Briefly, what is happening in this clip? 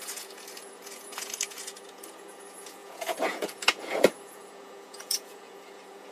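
Stiff plastic food tray crinkling and clicking as it is handled and fresh tagliolini is tipped out of it into a pot.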